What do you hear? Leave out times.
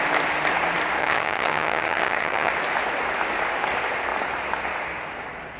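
Audience applauding.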